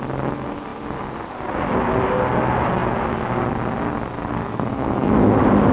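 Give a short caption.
Racing speedboat at full speed.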